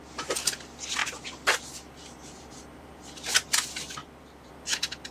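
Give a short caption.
Paper rustling in short bursts, with a few light clicks and taps, as the sheets of an instruction manual are picked up and handled on a workbench.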